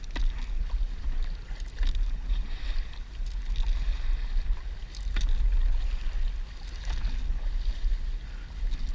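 Stand-up paddleboard moving through calm sea: paddle strokes splashing about every one and a half to two seconds over water hissing along the board, with a steady low wind rumble on the microphone.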